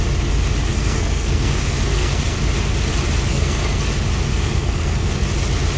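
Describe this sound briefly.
Steady, loud drone inside a truck cab driving through heavy rain: engine and tyre noise on the wet road, with rain hitting the glass and body.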